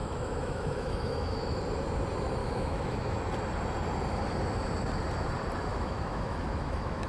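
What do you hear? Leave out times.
Model steam boat's gas-fired boiler and small two-cylinder steam engine running with a steady hiss and no distinct beat. It is running quietly, with its burner low on gas.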